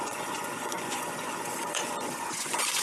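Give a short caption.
Potato pancakes sizzling in butter in a hot pan, with a steady crackle.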